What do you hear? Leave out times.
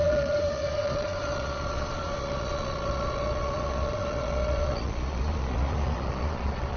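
Mercedes-Benz Unimog U 1650's turbo-intercooled diesel engine idling.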